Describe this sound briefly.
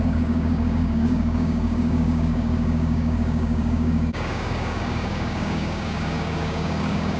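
Pickup truck's diesel engine running at idle just after its first start in almost three weeks, a steady engine note.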